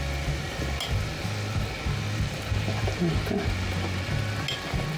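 Melted butter sizzling faintly in a stainless steel pot over a low hum, as flour is spooned in for a roux. A spoon clinks sharply twice, about a second in and near the end.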